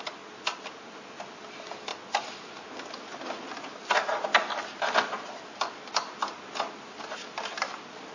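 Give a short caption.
Cable plugs being handled and pushed into the jacks on a TV's back panel: irregular plastic clicks, taps and scraping rubs, with several brief louder clusters.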